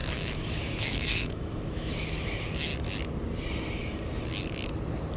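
Spinning reel working against a hooked fish: five short rasping, whirring bursts, about one every second and a half, over a steady low rumble.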